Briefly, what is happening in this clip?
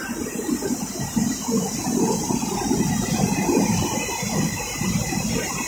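Machinery of a running EPDM rubber extrusion and microwave vulcanization line.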